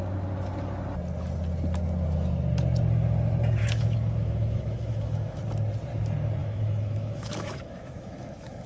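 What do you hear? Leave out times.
Chunks of bone-in wild pork dropped into a big pot of stock, with a few sharp splashes and knocks.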